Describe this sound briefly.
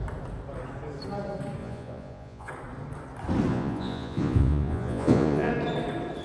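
Table tennis rallies: the celluloid-type ball knocking sharply back and forth off rubber bats and the table top in quick, uneven strokes, with a few louder hits.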